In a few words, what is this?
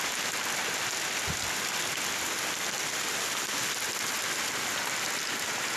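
rain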